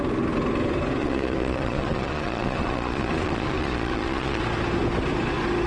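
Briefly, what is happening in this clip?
Go-kart's small engine running hard at speed, heard from the driver's seat.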